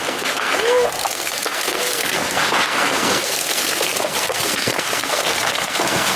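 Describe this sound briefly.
Chainsaw cutting through a hung-up pine trunk.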